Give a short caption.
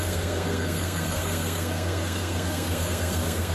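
Electric motor of a stainless steel mixing machine running with a steady low hum.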